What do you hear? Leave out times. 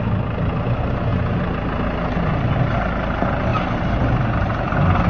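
Mitsubishi Canter light truck's diesel engine running steadily as the truck drives slowly over rough, stubbly field ground.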